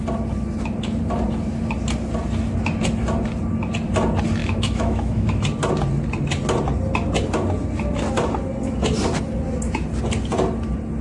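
Hand-pumped hydraulic crimping tool being worked to crimp a lug onto a heavy cable: irregular light clicks and knocks from the handles and ram, over a steady low hum.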